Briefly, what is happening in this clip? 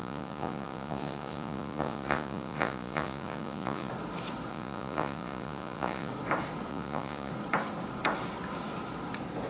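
Pencil writing on a sheet of paper: short, irregular scratching strokes as characters are written by hand.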